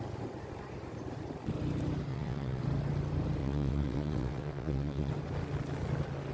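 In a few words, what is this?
motorcycle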